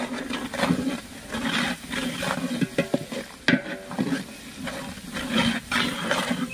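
A metal ladle stirs and scrapes thick spice masala in a large metal pot, with repeated scrapes and knocks against the pot. The oily masala sizzles underneath as it cooks.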